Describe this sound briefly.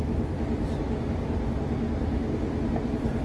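Steady running noise inside the carriage of a moving Great Western Railway diesel multiple unit: a low rumble of wheels on rail and engine, with a faint hum throughout.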